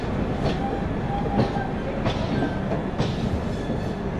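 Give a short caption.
Farakka Express coaches rolling out of Lucknow station, heard from an open coach door: a steady rumble of wheels on rail with sharp clacks as they cross joints and points.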